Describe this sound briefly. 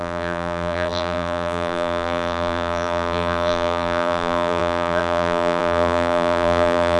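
Class 103 electric locomotive hauling passenger coaches slowly into the platform, its running noise growing steadily louder as it approaches and passes close by, with a steady whine throughout.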